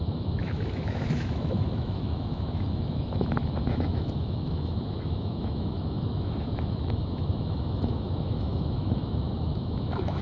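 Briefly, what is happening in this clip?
Steady wind rumbling on the phone's microphone over open shallow water, with a few faint water splashes.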